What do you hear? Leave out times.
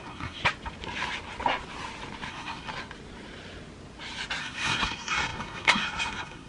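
Close-miked handling of a picture book: paper pages rustling.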